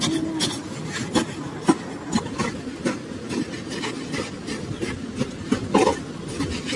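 A metal blade scraping and chopping into dry sandy soil in short, irregular strokes, with one louder scrape about five and a half seconds in.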